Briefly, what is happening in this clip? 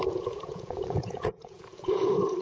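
Muffled underwater sound picked up by a camera submerged in the sea.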